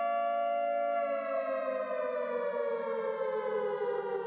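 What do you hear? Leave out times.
A siren wailing.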